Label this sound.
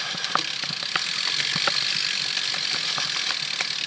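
mountain bike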